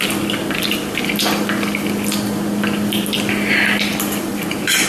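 Eating sounds close to the microphone: forks tapping and scraping on plates, and wet chewing of a mouthful of rice, in scattered small clicks with one louder click near the end.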